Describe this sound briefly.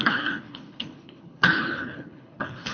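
Chalk writing on a chalkboard.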